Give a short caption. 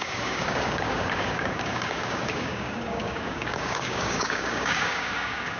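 Hockey skate blades scraping and carving on the ice, with several sharp clacks of a stick blade hitting pucks.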